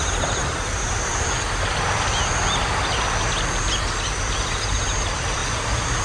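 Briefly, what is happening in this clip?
Outdoor field ambience.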